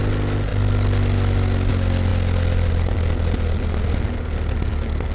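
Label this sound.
motorcycle engine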